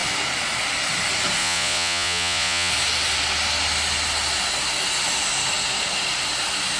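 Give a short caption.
Steady hiss of steam escaping from Victorian Railways K-class 2-8-0 steam locomotive K163.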